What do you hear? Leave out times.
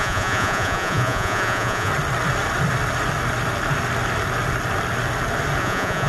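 Large audience applauding steadily, heard through a television's speakers.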